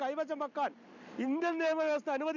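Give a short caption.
A man speaking in Malayalam in short phrases, with road traffic passing in the background between his words.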